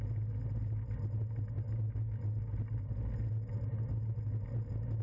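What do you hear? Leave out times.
Steady, loud low rumble of wind buffeting and road vibration picked up through a handlebar-mounted GoPro camera in its housing as the bicycle rolls along a paved path.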